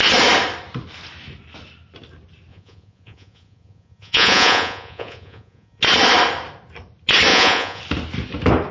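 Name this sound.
staple gun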